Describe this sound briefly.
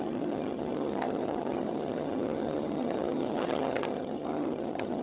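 Steady rumble of a B&M inverted roller coaster train rolling slowly through its station.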